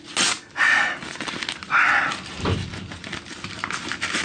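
A paper mailer envelope being torn open and handled: irregular paper rustling and crinkling with small sharp clicks, a louder tear-like rip about half a second in.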